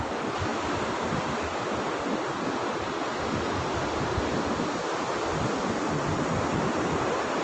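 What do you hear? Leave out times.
Ocean surf breaking and washing up the sand.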